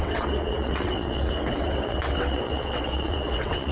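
Forest insects calling in a steady, high-pitched chorus, with a few faint footsteps on a stone path.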